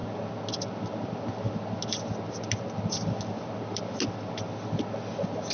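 Origami paper being folded and creased by hand: scattered soft crinkles and clicks, with one sharp tap about four seconds in, over a low steady hum.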